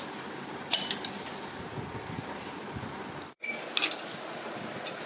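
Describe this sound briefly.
Scattered metallic clinks and taps on a lathe chuck and V-groove pulley while the pulley is set true against a dial indicator.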